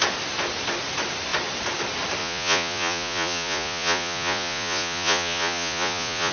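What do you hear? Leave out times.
Hands handling a small paper booklet and pulling yarn through its cover.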